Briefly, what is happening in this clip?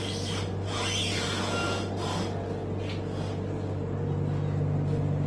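Steady low hum of an Indian Railways Humsafar Express coach interior.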